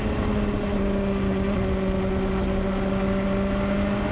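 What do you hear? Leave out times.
BMW S1000RR inline-four engine heard from onboard, pulling away.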